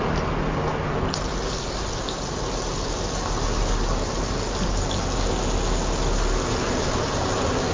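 Battered tempe deep-frying in a wok of hot oil: a steady sizzling hiss that swells suddenly about a second in as fresh pieces go into the oil.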